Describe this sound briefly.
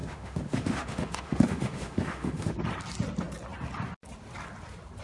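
Hoofbeats of a ridden horse moving over soft dirt arena footing.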